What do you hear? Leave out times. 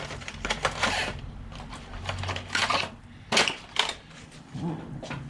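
Handling noise of small boxes and packaging: irregular rustling and clicking.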